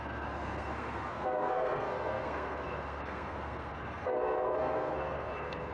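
Train horn sounding two short blasts about three seconds apart, over a faint steady background hiss.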